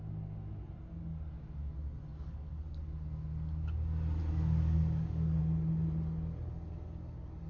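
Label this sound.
rumble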